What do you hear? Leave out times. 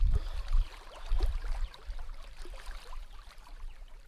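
Wind buffeting the microphone in gusts, the loudest sound, with small waves lapping and splashing against the rocky shore.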